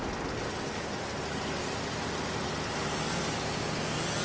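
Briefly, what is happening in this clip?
Diesel engine and hydraulics of a tree-harvester machine running steadily under load while its harvester head works felled trunks.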